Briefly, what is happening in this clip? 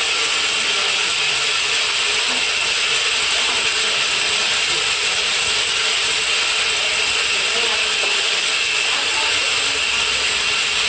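Power tool cutting through a steel tractor PTO shaft to shorten it.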